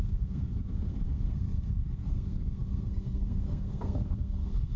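Sport motorcycle's engine running steadily at highway cruising speed, under heavy wind rumble on the rider's microphone.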